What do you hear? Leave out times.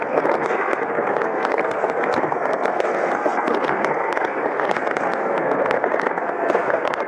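New Year's fireworks and firecrackers going off all at once: a continuous, dense crackle of many overlapping bangs and pops with no break.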